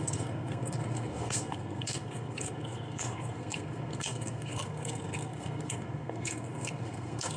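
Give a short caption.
Close-up chewing and biting of a fried chicken burger.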